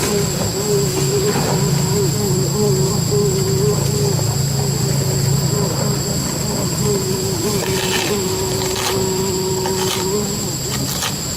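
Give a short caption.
Insects chirring steadily at two high pitches.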